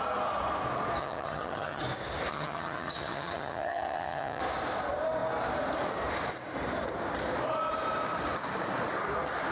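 Box lacrosse play in an arena: knocks of the ball and sticks, short sneaker squeaks on the floor and players' shouts, echoing in the large rink.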